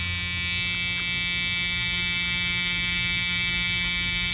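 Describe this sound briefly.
A steady electrical-sounding buzz and hum made of several fixed tones, with a few faint clicks scattered through it.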